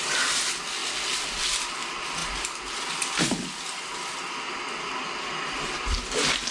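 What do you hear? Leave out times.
Artificial Christmas tree branches being handled and spread.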